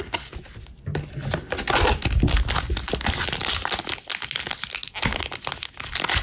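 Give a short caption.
Shiny wrapper of a 2021 Sage Hit Premier Draft football card pack crinkling and being torn open.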